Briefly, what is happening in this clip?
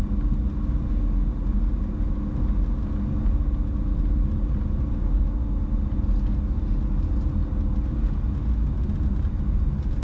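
A car driving at low city speed: a steady low rumble of engine and tyre noise.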